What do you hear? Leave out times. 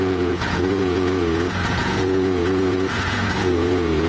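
1989 Arctic Cat Jag snowmobile's Suzuki 500 cc two-stroke engine running rough and skipping, its pitch wavering up and down over and over.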